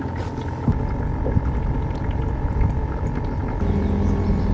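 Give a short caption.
Water lapping and splashing against a small aluminum fishing boat's hull, with wind on the microphone and a faint steady whine.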